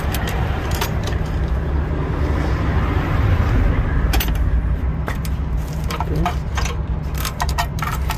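Light plastic clicks and rattles as gloved hands handle the electrical connectors and line fittings around a truck's DEF injector, in three short clusters, over a steady low hum.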